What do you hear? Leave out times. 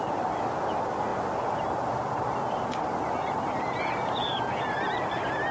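Mixed flocks of migratory water birds calling as they fly over the bay.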